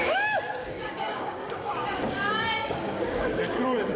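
Voices calling out and chattering in a reverberant school gym during a basketball game, with a few sharp knocks of a basketball bouncing on the hardwood floor.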